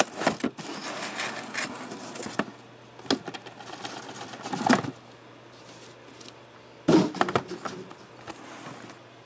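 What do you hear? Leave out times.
A cardboard shipping case being opened and emptied: many scattered knocks, scrapes and rustles of cardboard and shrink-wrapped boxes being handled and set down.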